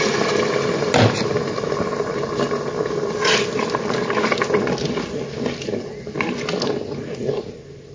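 Vegetable broth poured into the hot bowl of a Moulinex Cookeo multicooker over toasting rice and zucchini, sizzling and dying down. A sharp knock comes about a second in, then a wooden spoon stirring the rice through the broth, with soft sloshing and light scrapes that fade toward the end.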